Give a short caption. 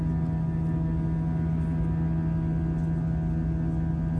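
Airbus A320 jet engines in flight, heard from inside the cabin: a loud, unchanging drone with a strong low hum, fainter steady higher tones above it and a rumble beneath.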